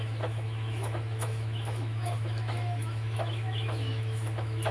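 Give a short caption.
A spatula stirs and scrapes crumbly flour and ghee in a metal kadhai as the flour roasts on a low flame, making scattered light scrapes and taps. A steady low hum runs underneath.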